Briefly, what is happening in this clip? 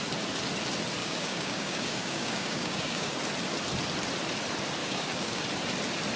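Heavy rain pouring steadily onto asphalt and standing water: a dense, even hiss that holds level throughout.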